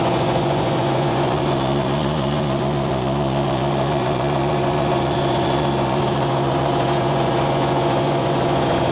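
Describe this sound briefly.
An engine running at a constant speed: a steady hum of several unchanging tones over a noise background.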